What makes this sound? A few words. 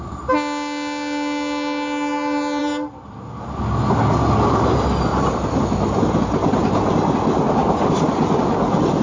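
train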